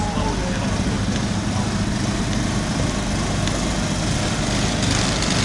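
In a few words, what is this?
engine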